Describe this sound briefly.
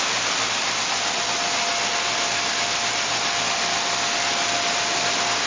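Coin-operated rice milling machine running.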